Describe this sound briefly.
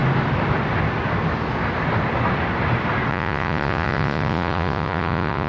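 Electric interurban train running on track, a steady rumble with a low hum underneath.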